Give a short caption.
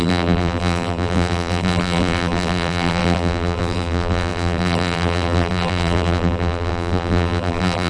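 Freight train of autorack cars rolling past, steel wheels clicking over rail joints in a steady, repeating clickety-clack.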